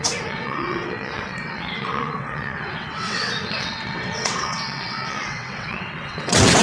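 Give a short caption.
Birds calling in the background, short curved calls repeating over and over.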